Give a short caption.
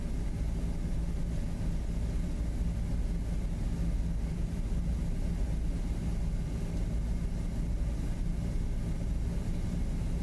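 Steady, loud, low cabin rumble of a Boeing 777-300 with its Rolls-Royce Trent engines running, heard from inside the passenger cabin, with a few steady low hums and no rise or fall.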